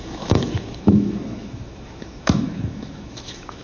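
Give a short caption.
Three sharp knocks and thumps.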